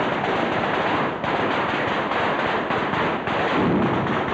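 Fireworks showering sparks: a dense, continuous crackle of many rapid small bangs.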